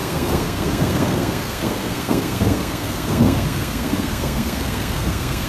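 Heavy rain falling steadily in a thunderstorm.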